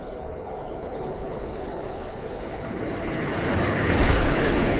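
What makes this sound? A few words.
train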